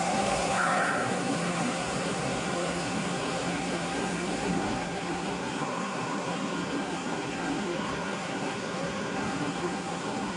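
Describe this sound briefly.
Hitachi Seiki HITEC-TURN 25G CNC lathe running with its spindle turning at high speed, between about 2,000 and 3,500 rpm, giving a steady mechanical hum and whine.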